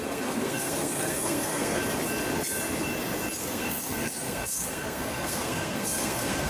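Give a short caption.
Freight train of autorack cars rolling past at close range: a steady rumble and rattle of steel wheels on rail.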